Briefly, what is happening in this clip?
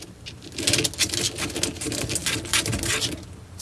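Bearded dragon biting and chewing into a bowl of leafy greens and chopped vegetables.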